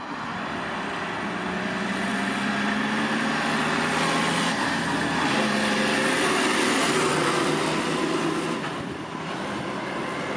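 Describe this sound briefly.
A 2004 JCB Fastrac 3220 tractor's Cummins 5.9-litre six-cylinder diesel pulling along a road while towing a harrow, its engine note steady with several rises in pitch as it accelerates.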